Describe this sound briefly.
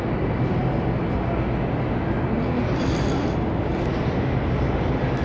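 Steady low rumble and hiss of grocery-store background noise.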